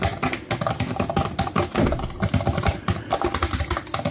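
Keyboard of an HP OmniBook Ultra Flip laptop being typed on quickly with both hands: a rapid, uneven run of light key clicks.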